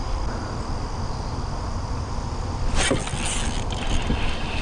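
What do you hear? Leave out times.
Steady chirring of insects, likely crickets, under a low, uneven rumble of wind on the microphone.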